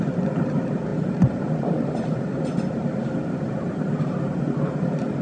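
Steady low background rumble, with a single sharp knock a little under one and a half seconds in.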